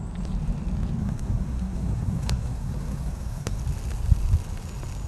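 A small wood campfire crackling now and then: a few sharp, separate pops over a low steady rumble, with some soft thumps a little past the middle.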